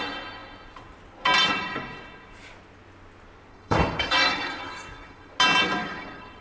Sound effects > Other mechanisms, engines, machines
clanging wrenches in an engine house
The sounds of a workman resetting the mechanism of a working steam-powered Victorian beam engine. Repeated metallic clanging of a wrench striking cast iron, echoing in the large hall. The wrench can be heard falling to the ground at the end. Recorded with a hand-held Zoom H5, using its standard X/Y microphone capsule.